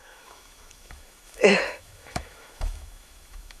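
A quiet pause between sung lines, broken by one short, noisy intake of breath from a man about one and a half seconds in, and a couple of faint clicks.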